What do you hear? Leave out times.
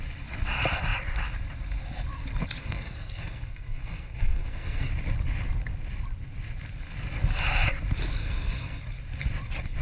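Steady low rumble of wind on the microphone, with a few short scraping splashes as a spade digs into wet sand under shallow water.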